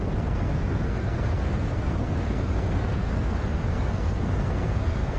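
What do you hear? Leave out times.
180 hp Cessna 172's engine and propeller running steadily in flight, mixed with heavy wind rush over a microphone mounted outside the cabin on the wing strut. The sound is a constant, unchanging low drone.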